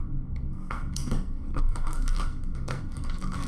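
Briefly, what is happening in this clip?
Hockey card pack wrappers being torn open and crinkled by hand, in irregular crackly bursts with small clicks and handling noises between them.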